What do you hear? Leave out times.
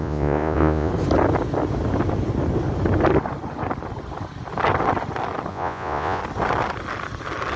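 Motorcycle ride through town traffic: wind rushing over the microphone over the engine and road noise.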